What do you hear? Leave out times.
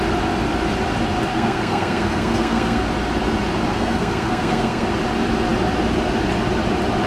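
Steady roar with a faint hum from a big cast-iron cauldron of bone broth boiling hard over its burner, with the kitchen's burners and vent fans running.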